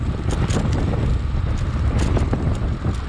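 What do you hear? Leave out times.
Wind buffeting the microphone of a rider at speed, a heavy steady rumble, with many irregular clicks and rattles from the bicycle throughout.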